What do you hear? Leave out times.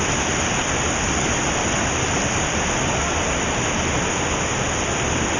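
Steady rush of water from a jungle cascade pouring over rocks.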